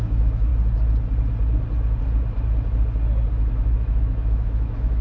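Fishing boat's engine running steadily, a low rumble.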